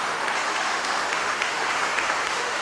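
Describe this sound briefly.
Concert audience applauding, a dense, steady clapping.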